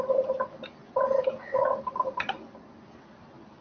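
Diced sweet potatoes scraped out of a glass bowl into a stainless steel sauté pan, in three short scraping strokes with a couple of sharp clicks of bowl and utensil against the pan.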